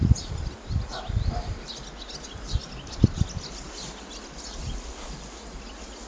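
Outdoor ambience: a steady hiss with faint, short, high chirps scattered through it, and two low thumps, about half a second and three seconds in.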